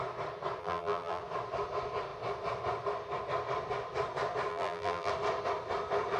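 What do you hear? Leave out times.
Narrow-gauge forest railway steam train running on the track, with wheels clicking rapidly over the rails and steady tones over the rattle.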